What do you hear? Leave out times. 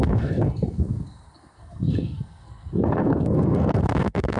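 Strong wind buffeting the microphone in gusts.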